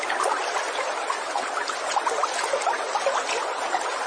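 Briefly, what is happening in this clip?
Running water babbling steadily, as a small stream does, full of tiny trickles and splashes.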